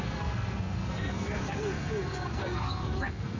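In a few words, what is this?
crowd chatter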